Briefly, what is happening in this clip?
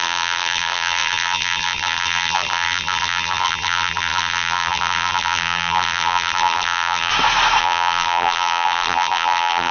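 Hot copper ingot sizzling in a pan of quench water.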